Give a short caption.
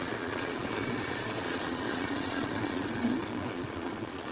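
LHB passenger coaches of an Indian Railways express running past: a steady rumble of wheels on the rails, with thin high squealing tones over it.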